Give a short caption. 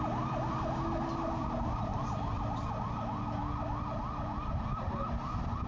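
Fire-rescue truck's engine running low and rising in pitch as it pulls away.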